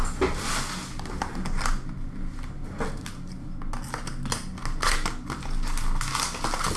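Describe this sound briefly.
Hockey card packs being torn open and the cards handled: foil wrappers crinkling and tearing, with cards rustling and tapping in a run of short, irregular clicks.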